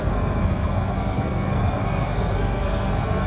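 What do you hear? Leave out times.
Claas Lexion 780 TerraTrac combine harvester running steadily under load while harvesting, a constant drone of engine and threshing machinery.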